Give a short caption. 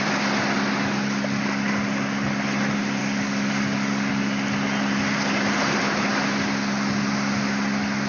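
Small Mediterranean waves breaking and washing up a sandy shore.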